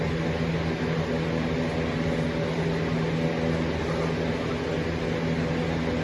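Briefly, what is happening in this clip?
Steady mechanical hum of a running household appliance, with a constant low drone and an even airy hiss.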